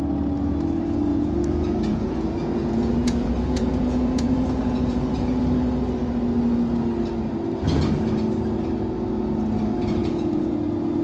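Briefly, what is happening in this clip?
Iveco Cursor 8 compressed-natural-gas engine of an Irisbus Citelis 18 articulated bus running at standstill.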